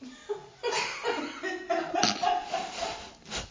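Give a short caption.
A woman laughing in short, breathy bursts, with a few brief voiced sounds between them.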